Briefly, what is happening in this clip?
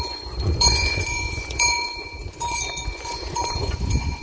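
Bells on a herd of goats clinking and ringing on and off as the animals walk.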